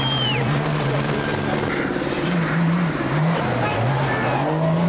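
Rally-raid car's engine revving hard through deep sand, its pitch climbing, dipping twice in the middle and climbing again, over a constant hiss of tyres throwing sand. Spectators' voices and a short high whistle near the start.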